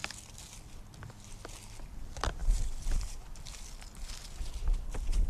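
Scattered rustles and light crunches of wood-chip mulch being worked by gloved hands, with a few sharp clicks, over a low rumble of wind on the microphone.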